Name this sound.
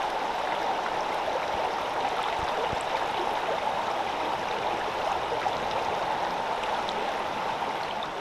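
stream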